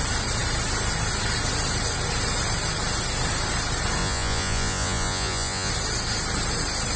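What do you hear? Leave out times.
Eurocopter EC135 air-ambulance helicopter's twin turbines and rotor running loud and steady.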